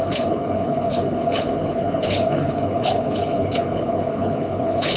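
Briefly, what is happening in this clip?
Silicone pastry brush dabbing oil onto floured pieces of hake on parchment paper in a baking tray: about ten short, soft brushing strokes, over a steady faint hum.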